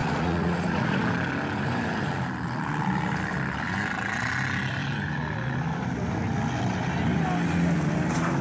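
Several demolition derby cars' engines running and revving together, their pitches rising and falling as the cars push and ram each other.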